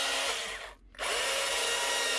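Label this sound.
chainsaw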